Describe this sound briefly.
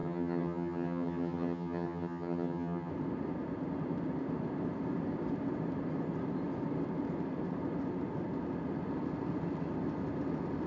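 Steady cabin noise of a jet airliner in cruise: a constant drone of the engines and rushing airflow, heard from a window seat by the wing.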